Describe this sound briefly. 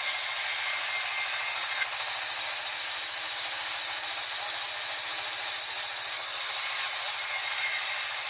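Sawmill band saw running and ripping through a timber plank: a steady, loud hiss with a high whine.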